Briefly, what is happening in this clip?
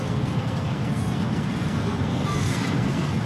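Electric streetcar rolling away along the track, a steady low rumble.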